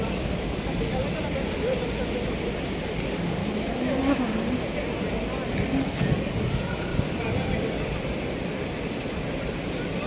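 Busy city street ambience: a steady hum of traffic and urban noise with indistinct voices of passers-by.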